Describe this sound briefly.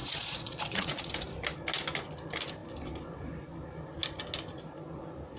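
Scattered light clicks and taps of a steel tape measure and fingers against a hard plastic toy as it is measured and turned over.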